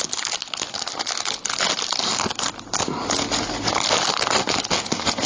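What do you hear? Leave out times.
Foil-wrapped trading card pack being crinkled and torn open by hand: dense crackling and tearing of the thin metallised wrapper throughout.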